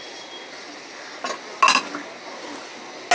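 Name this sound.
ladle and dishes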